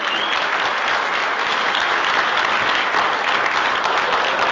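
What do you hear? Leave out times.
Audience applauding.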